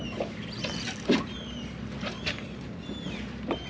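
Seabirds giving short, high, falling cries about six times over a steady low hum from the boat, with a few sharp knocks, the loudest about a second in.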